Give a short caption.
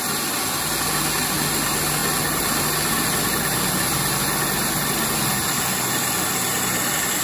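Half-inch carbide end mill in a CNC knee mill taking a light finish (spring) pass along a keyway slot in 1018 steel: spindle and feed running steadily, a hum under a hiss of cutting noise.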